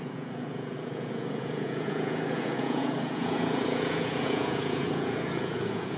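A distant engine drone that grows louder through the first half and then eases off a little.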